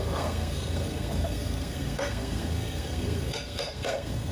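Slotted metal spoon stirring and lifting rice in a metal pot, clinking against the pot about five times, with three quick clinks close together near the end, over a steady low hum.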